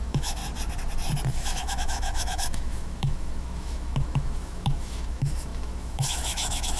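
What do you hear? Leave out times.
Apple Pencil tip scratching across an iPad Pro screen covered with a paper-texture film, in short brush strokes with two longer stretches of scratching after the midpoint, broken by light taps of the nib on the glass.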